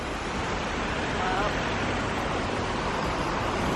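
Steady city traffic noise, a continuous rumble and hiss without breaks.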